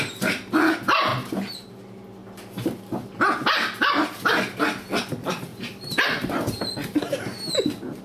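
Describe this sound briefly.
Young puppies barking and yipping in play, in quick runs of short barks.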